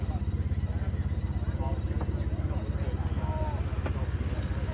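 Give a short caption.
An engine running steadily at idle close by, with a fast, even putter.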